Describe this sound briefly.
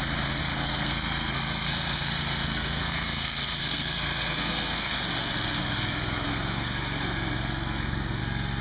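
A 1999 Grasshopper 725K zero-turn mower's 25 hp Kohler gas engine runs steadily while mowing.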